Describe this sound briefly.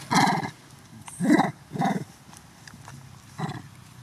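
Macaques calling while feeding.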